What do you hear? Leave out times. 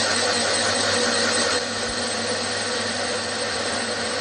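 Milling machine running a 1-inch slot drill.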